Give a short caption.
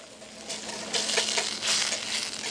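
Wire whisk stirring sauce in a stainless steel saucepan, its tines clinking and scraping quickly against the metal pan.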